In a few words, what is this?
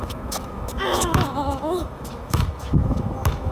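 basketball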